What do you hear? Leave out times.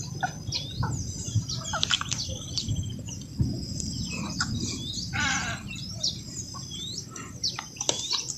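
Small birds chirping over and over in the background, with a few sharp knocks and rustles as a freshly caught fish is handled on the grass.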